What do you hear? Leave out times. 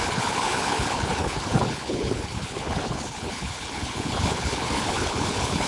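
Storm surf breaking on a sandy beach and washing against boulders: a continuous rush of water that swells and ebbs as each wave comes in. Wind buffets the microphone, adding a low rumble.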